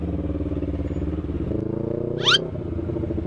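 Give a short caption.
Motorcycle engine running steadily while riding in slow traffic.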